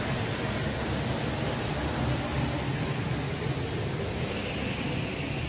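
Steady rushing of a large waterfall, the Upper Düden Waterfall, heard from the cave behind the falling water.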